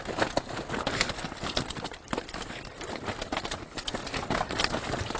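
Wet keepnet mesh and a nylon weigh sling full of carp rustling and crinkling as they are handled, with many small irregular clicks and slaps.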